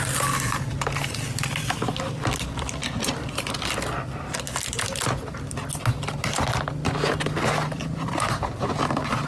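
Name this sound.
bubble wrap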